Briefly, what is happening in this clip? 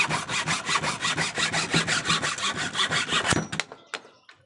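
A restored 19th-century hacksaw cutting through a clamped strip of old wood with quick, even back-and-forth strokes.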